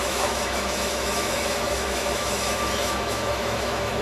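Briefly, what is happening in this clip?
Wooden spatula stirring and scraping a thick, sticky mixture of coconut, nuts and sugar syrup in a non-stick kadhai, over a steady hiss.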